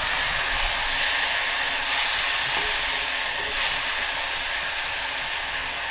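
Tender tamarind leaves, peanuts and chillies sizzling in hot oil in a steel kadai, with a spoon or two of water just added and steaming off, while a wooden spatula stirs and scrapes them around the pan.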